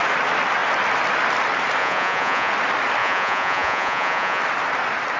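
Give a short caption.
Sustained applause from a large audience.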